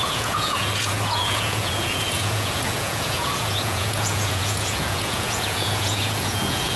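Birds chirping and chickens clucking, over a steady low hum.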